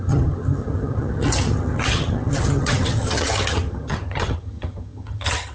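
A kitchen cupboard door opened with a thump, then the crinkling and rustling of a plastic pouch of collagen powder being handled, with a few clicks and a sharp knock near the end as it is set down on the counter.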